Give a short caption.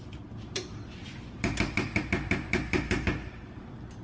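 A spoon knocking against a saucepan, a quick run of about a dozen taps as a scoop of butter is shaken off into the pot.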